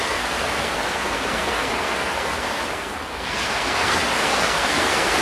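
Ocean waves washing ashore: a steady rush of surf that fades briefly a little past halfway, then swells again as the next wave comes in.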